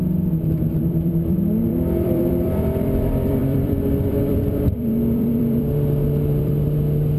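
Audi B8 S4's supercharged 3.0-litre V6 through an APR exhaust, heard from inside the cabin under hard acceleration on track: the engine note climbs, breaks off briefly about four and a half seconds in as on an upshift, and then runs on at a lower, steady pitch.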